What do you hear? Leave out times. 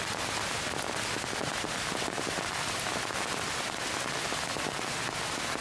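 Rain falling steadily on tree foliage, a dense hiss made of countless drop ticks.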